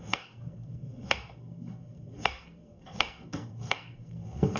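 Kitchen knife peeling a chayote on a cutting board: about seven sharp clicks, roughly one a second, as the knife strokes through the skin.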